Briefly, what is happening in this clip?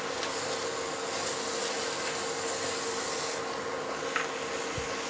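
Wooden spatula stirring and scraping thick grated-carrot halwa as it roasts in a pan, with a faint steady sizzle and a steady hum underneath.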